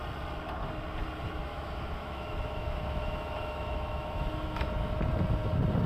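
SANY crawler excavator running steadily in the distance, a low engine rumble with a steady whine over it, and two faint knocks near the end.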